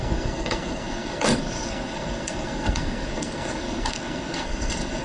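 Handling noise from a plastic solar-panel junction box and its wires being worked by hand: one sharp click about a second in, and scattered small clicks and taps.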